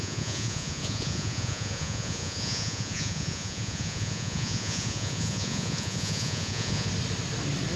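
Outdoor ambience: a steady low hum and background hiss, with faint short high chirps every second or so.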